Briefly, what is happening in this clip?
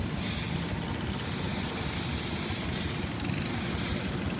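Small Howard 2000 ride-on garden tractors going past one after another, their engines running steadily at low speed.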